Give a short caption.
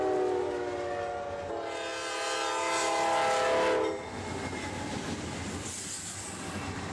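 Diesel freight locomotives' multi-chime air horns sounding a series of long blasts at grade crossings, several of the chords sliding down in pitch as the trains pass.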